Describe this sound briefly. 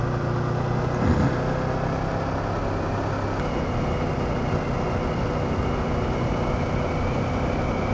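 Kawasaki Ninja 650R's parallel-twin engine running steadily while ridden on a gravel road.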